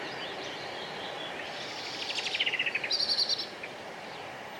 Two carriage diesel train heading down from Kirkby Stephen station towards Appleby. Fredorded with two mics for the footbridge. Pearl MS-8, Teninga parabolic, SD Mix Pre 10t. Part of a set of sounds recorded and mixed by Dan Fox into a sound mosaic of the Westmorland Dales.
North West England, England, United Kingdom, 17 May 2022, 11:19